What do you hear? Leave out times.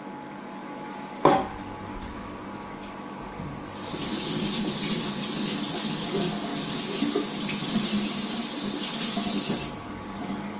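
Knife slicing spring onions on a wooden cutting board.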